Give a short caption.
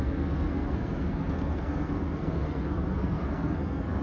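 Steady low drone of the car ferry Nanashima's diesel engines as she motors slowly into harbour: a hum made of several steady low tones over a rumble.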